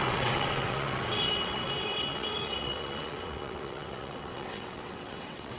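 A motor vehicle running with a steady engine tone over road noise, fading gradually.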